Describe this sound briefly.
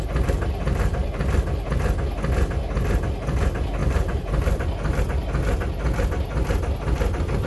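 Diesel engine of an MAN 10.224 truck idling at about 500–600 rpm just after a cold start at −24 °C, with a steady, evenly pulsing clatter.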